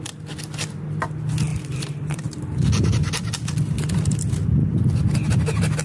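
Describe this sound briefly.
Hand-tool brush work: branches snapped and cut, with sharp cracks and clicks, and brush scraping and rustling as it is dragged and piled onto a hugel bed.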